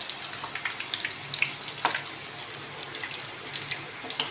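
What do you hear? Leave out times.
Chicken kola urundai (chicken meatballs) deep-frying in hot oil in a pan: a steady sizzling hiss dotted with small crackles and a few sharper pops. A faint low hum runs underneath.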